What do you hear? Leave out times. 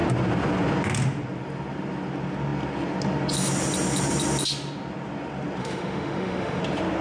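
Stainless steel lid of a penetrant-inspection developer tank being closed and later lifted by its handle, with a few light knocks over a steady shop hum.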